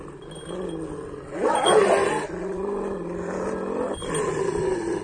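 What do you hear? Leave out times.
Kangal shepherd dogs growling at each other, low and nearly without a break.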